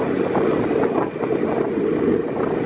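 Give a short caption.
Wind rushing over the microphone of a moving vehicle, with its engine and road noise underneath: a loud, steady rumble.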